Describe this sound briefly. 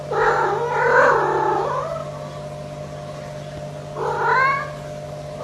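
Domestic cat meowing repeatedly, about five calls.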